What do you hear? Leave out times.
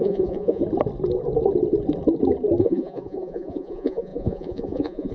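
Underwater sound heard through a submerged camera.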